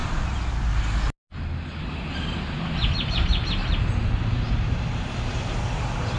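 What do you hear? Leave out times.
Street ambience: a steady low rumble of vehicles at a roadside crash scene with a tow truck.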